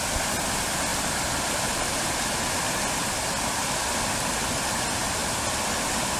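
Steady rush of river water flowing over a small falls.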